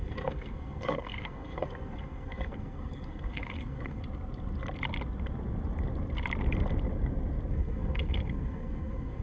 Sopot, Poland, contact with the pier
contact microphones on wooden constructions of pier.
14 August 2014, ~14:00